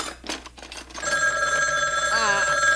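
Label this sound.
telephone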